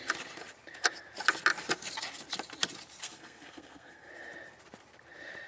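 Scattered light clicks and scrapes of fingers working the plastic quick-connect retainer on the EVAP purge valve hose, mostly in the first half.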